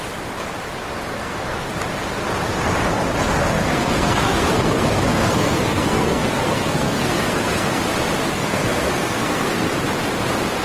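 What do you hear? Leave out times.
Ocean surf, a steady rush of noise that slowly swells and eases.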